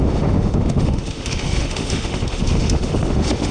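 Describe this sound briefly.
Wind noise rushing over the microphone as a mountain bike descends a dry dirt trail, with tyre noise on the dirt and scattered sharp rattles and clicks from the bike over bumps.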